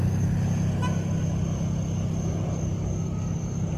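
A vehicle engine idling with a steady low hum, under the high, pulsing trill of crickets; a brief high chirp about a second in.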